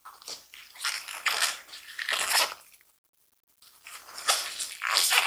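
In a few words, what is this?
cardboard box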